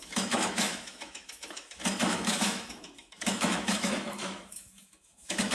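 Small bench press in a furniture-hardware workshop, running in repeated bursts as parts are worked. Each burst is a fast metallic rattle that starts suddenly and fades over about a second. There are about four bursts, one every second and a half or so.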